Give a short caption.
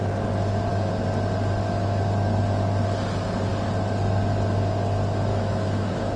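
Shoe repair machine's electric motor running steadily, spinning its brush and felt polishing wheels, with a constant low hum and a steady higher tone.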